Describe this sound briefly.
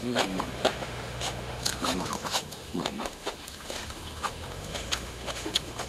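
People eating a meal of boiled chicken: quiet chewing and crunching, with scattered small clicks and knocks.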